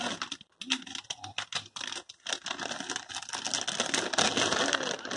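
Plastic courier mailer bag rustling and crinkling as it is handled, a run of quick irregular crackles that grows denser and louder about three and a half seconds in.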